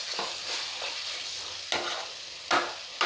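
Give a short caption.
Goat liver stir-frying in a kadai with a faint sizzle, as a utensil scrapes and knocks against the pan: about six sharp clicks.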